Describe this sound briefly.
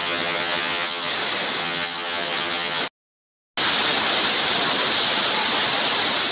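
Heavy rain pouring down steadily, a dense even hiss.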